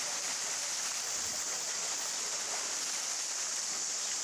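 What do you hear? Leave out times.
Small waves washing gently on a pebble beach, under a steady high-pitched hiss.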